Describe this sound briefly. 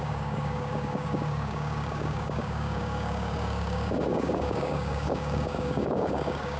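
Ferrari LaFerrari Aperta's V12 idling steadily.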